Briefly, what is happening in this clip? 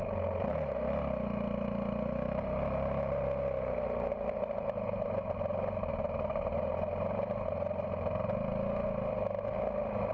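Off-road vehicle engine heard from on board while driving a dirt trail, running steadily with its pitch rising and falling as the throttle changes.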